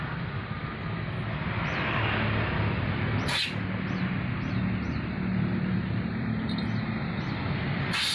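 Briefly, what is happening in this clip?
Compressed-air blowgun hissing in several blasts as a motorcycle radiator is blown clean.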